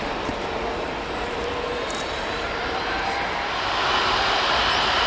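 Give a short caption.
Jet airliner engines running steadily: first an Airbus A320 with a faint drifting whine.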